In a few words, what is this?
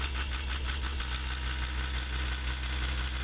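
diesel engine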